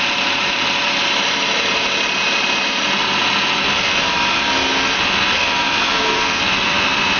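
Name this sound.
belt grinder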